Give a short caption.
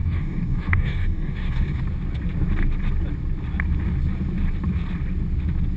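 Wind buffeting the microphone in a small boat on choppy water: a steady low rumble, with a few light knocks scattered through it.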